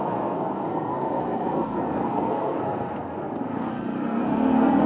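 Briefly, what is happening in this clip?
Off-road motorcycle engine running under load on a rough trail.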